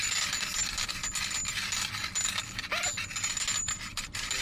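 Fast-forwarded sound of whiskey glasses being shuffled around on a table: a dense run of quick clinks and knocks.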